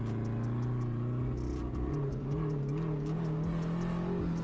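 Straight-piped Dodge Neon SRT-4's turbocharged 2.4-litre four-cylinder, heard from inside the cabin while driving: its pitch steps up about two seconds in, holds, then drops near the end, with sharp ticks over the top. The owner puts the car's behaviour down to running short of fuel on its new fuel system and needing a retune.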